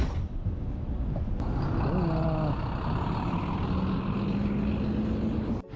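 City bus engine pulling the bus along, heard from inside, a heavy rumble with a steady engine note that climbs slightly in pitch as it accelerates. A hiss dies away just after the start, and the sound cuts off abruptly near the end.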